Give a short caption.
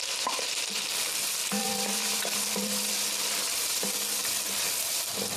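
Chopped onions frying gently in melted butter in an enamelled pot, giving a soft, steady sizzle.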